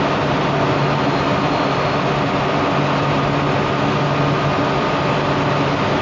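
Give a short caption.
SNCF TGV high-speed train moving slowly past, with a steady low hum over a broad rumble.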